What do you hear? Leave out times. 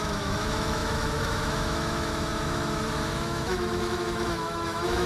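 Mini FPV drone's motors and propellers whining steadily, recorded from the drone itself; the tones drift up and down a little in pitch with throttle, over a constant rush of noise.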